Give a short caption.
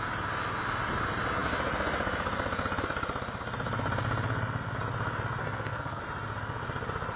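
Onboard sound of a speedway motorcycle's 500 cc single-cylinder engine at racing speed, its note rising and falling with the throttle through the bends.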